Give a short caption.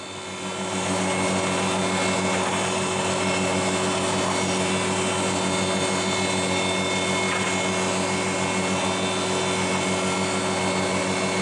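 Stationary thickness planer, modified to feed slowly for a smoother finish, running and planing a board, with a steady multi-tone whine.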